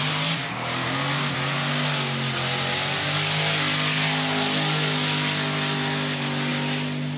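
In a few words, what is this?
car engine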